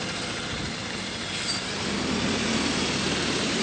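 City bus engine running close by, over steady street traffic noise.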